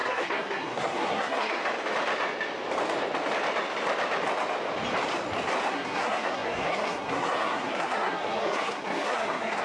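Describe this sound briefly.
Freight cars rolling past at close range: a steady rumble with quick clatter of wheels over rail joints, the train running out to its caboose.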